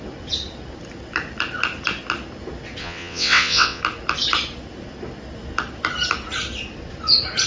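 Young rosy-faced lovebird giving short, sharp chirps in quick runs of several at a time, some of them scratchier chatter.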